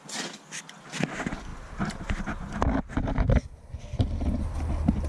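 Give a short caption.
Footsteps and light clicks.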